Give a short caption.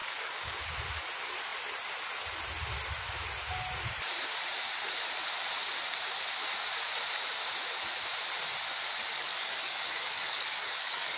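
Small waterfall cascading down stepped rock ledges and splashing onto a flat rock bed: a steady rush of falling water.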